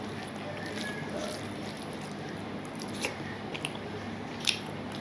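A person eating by hand: chewing and wet mouth sounds, with fingers squishing rice and dal on a steel plate. A few short sharp clicks stand out, the loudest about four and a half seconds in.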